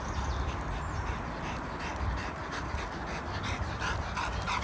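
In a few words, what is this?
dog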